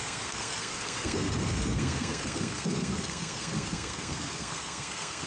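Steady rain with a roll of thunder that swells about a second in, rumbles for about three seconds and fades back into the rain.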